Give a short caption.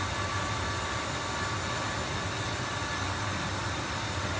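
Steady hum of factory machinery with a faint constant whine.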